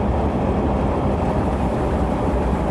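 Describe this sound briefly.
Paddy thresher running steadily, driven off a Mahindra Arjun 555 DI tractor's diesel engine: a loud, even machine noise from the threshing drum and fan over the engine's low steady running, with threshed paddy grain pouring from the outlet into the trailer.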